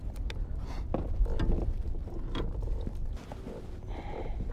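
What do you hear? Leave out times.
Hands handling gear in a kayak: scattered clicks, knocks and rustling.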